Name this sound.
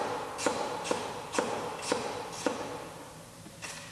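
hand tool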